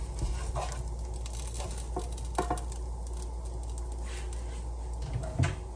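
Stirring in a kitchen container, with a few scattered light knocks, over a steady low hum.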